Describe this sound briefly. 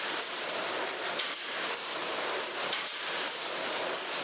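Horizontal pouch packing machine running.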